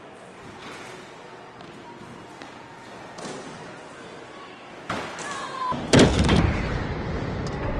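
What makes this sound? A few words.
scooter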